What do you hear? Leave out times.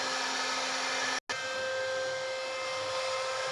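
CNC router spindle whining steadily as its bit carves a wooden frame, with a hiss of cutting that swells and dips as the load changes.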